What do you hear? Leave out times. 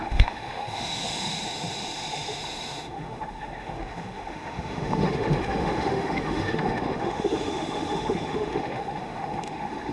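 Scuba regulator breathing heard underwater.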